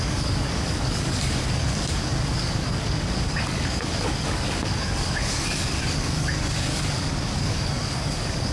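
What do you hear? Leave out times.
Outdoor ambience: a steady, high-pitched insect drone over a low rumble.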